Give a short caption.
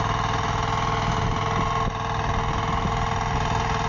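Kirloskar 8 hp walk-behind power tiller running steadily under load as its rear rotary tills the soil.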